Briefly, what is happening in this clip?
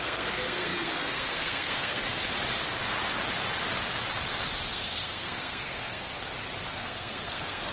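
Heavy rain pouring down on a busy road: a steady hiss of rain and tyres on the wet surface.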